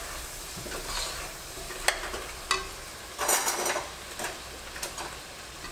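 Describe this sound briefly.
Onion and lemongrass sizzling as they sauté in butter and oil in a pot, with a spoon scraping and knocking against the pot at irregular moments.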